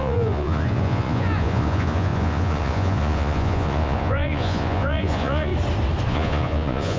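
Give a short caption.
Riders on a Wacky Worm (Caterpillar) family roller coaster whooping and shrieking as the train runs along its track. A long falling whoop opens the clip.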